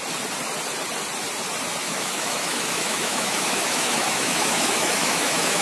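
Small waterfall cascading over rocks: a steady rushing hiss of falling water.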